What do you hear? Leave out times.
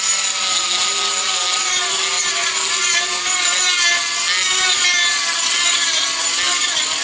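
Angle grinder with a disc working the top of a wooden chopping block.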